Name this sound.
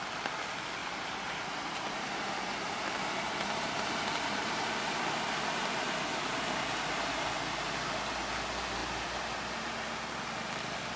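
floodwater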